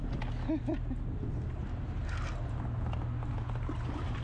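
Steady low rumble of wind buffeting the action camera's microphone on a kayak, with a couple of short vocal sounds about a second in.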